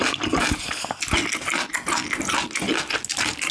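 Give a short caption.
Close-miked eating of spicy squid jjamppong ramyeon noodles: rapid, wet chewing and crunching.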